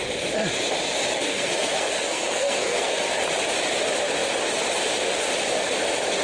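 Runners' shoes crunching and scrabbling on a loose gravel pile as they climb it on hands and feet, with voices in the background.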